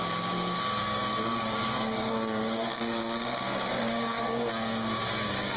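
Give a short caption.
Handheld gas leaf blower's two-stroke engine running steadily at high speed, blowing air under a homemade plywood hovercraft's skirt.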